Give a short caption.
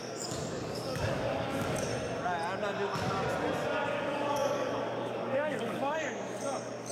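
Basketball bouncing on a wooden gym floor, with players' voices calling out, all echoing in a large gymnasium.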